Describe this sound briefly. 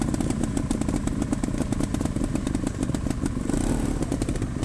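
Trials motorcycle engine running under load off-road, its pitch rising and falling constantly as the throttle is worked on and off over rough ground.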